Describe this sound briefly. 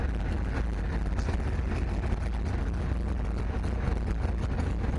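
Sherp ATV's diesel engine running steadily under load, a loud low rumble heard from inside the cabin.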